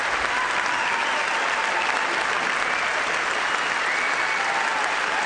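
Large audience applauding steadily, a dense clapping that does not let up.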